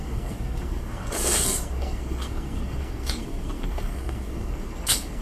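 Close-up eating sounds of a person eating spaghetti: chewing and wet mouth noises, with a brief rushing slurp about one and a half seconds in and a few sharp clicks later on.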